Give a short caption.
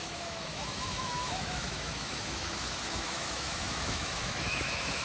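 Steady rushing of water cascading down a rocky artificial waterfall, growing a little louder as it gets closer.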